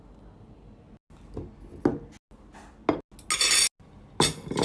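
White ceramic plate and metal cutlery being handled and set down: a series of sharp clinks and knocks starting about a second in, with a longer rattling clatter around the middle.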